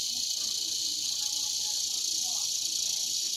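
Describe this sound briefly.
Chorus of cicadas in the trees, a loud, steady, high-pitched buzzing hiss that holds level throughout without pulsing.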